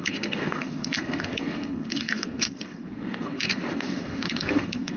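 Ruger Super Blackhawk .44 Magnum single-action revolver being unloaded on half cock: the cylinder is turned and the spent cases are punched out one at a time with the plunger ejector, giving a string of irregular sharp clicks.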